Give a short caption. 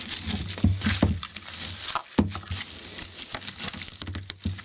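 Stiff bristles of a flat polypropylene broom rustling and crackling under gloved hands as copper wire is worked through and around them, a continuous scratchy rustle broken by many small irregular clicks.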